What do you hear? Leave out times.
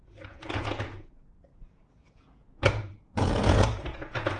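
A tarot deck being shuffled by hand, in three spells of two or three short, crisp bursts of cards sliding against each other, with quiet pauses between the spells.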